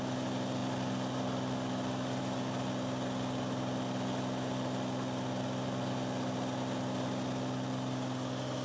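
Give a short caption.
Cirrus SR22's six-cylinder piston engine and propeller droning steadily in flight, heard inside the cockpit.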